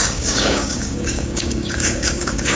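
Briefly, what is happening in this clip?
Chickens pecking and scratching in dry wood-chip litter: faint crunching and small irregular clicks.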